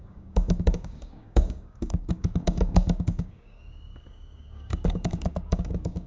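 Typing on a computer keyboard: three quick runs of keystrokes, with short pauses between them, as a line of code is entered.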